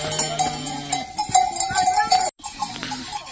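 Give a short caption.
A flock of goats and sheep bleating now and then, over the steady clinking and ringing of bells on the animals.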